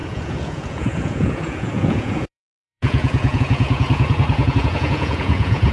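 Motor vehicle engine running on the move along a road. It breaks off in a short cut of silence about two seconds in, then comes back louder as an even, fast low pulsing.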